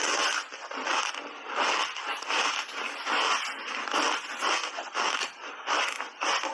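Ice bar coated in matcha powder being chewed, close to a lapel microphone, in sharp crunches about twice a second.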